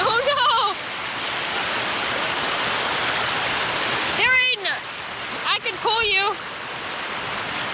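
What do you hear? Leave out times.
Shallow water rushing steadily down a sandstone rock slide, a continuous wash of noise.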